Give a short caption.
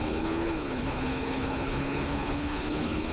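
KTM RC390's single-cylinder engine accelerating through the gears.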